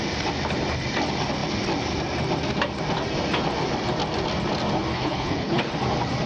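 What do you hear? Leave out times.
Small steam locomotive running, heard from its cab, with wheels clicking over the rail joints.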